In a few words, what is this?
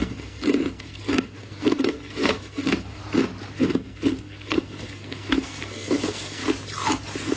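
ice chewing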